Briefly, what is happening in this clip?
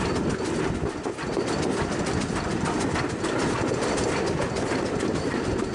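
Railway passenger coach running along the track at speed.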